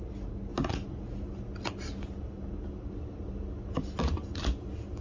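Oracle cards being handled: a few sharp clicks and snaps of card stock as the cards are moved through the deck. There are two near the start, fainter ones after that, and the loudest cluster about four seconds in, over a faint steady hum.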